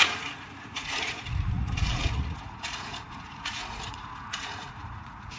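Plastic garbage bag being handled, rustling and crinkling in short bursts about once a second, with a dull bump about one and a half seconds in.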